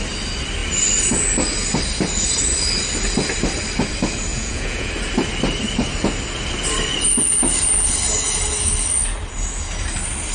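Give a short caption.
A South Western Railway Class 450 Desiro electric multiple unit running past along the platform, its wheels knocking over rail joints in quick groups, with thin high squealing tones over the top.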